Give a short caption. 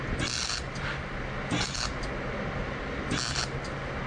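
Electric arc welding on steel rake tines.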